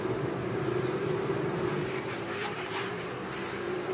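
Racing superbike engines running hard, heard from trackside as a steady drone whose pitch drifts slowly, with a few brief sharper rasps about two to three seconds in.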